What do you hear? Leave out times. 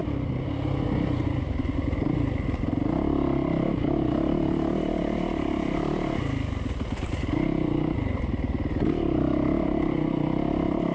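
Dirt bike engine under hard riding, revving up and dropping back over and over as the rider gets on and off the throttle, with knocks and rattles from the bike over rough ground.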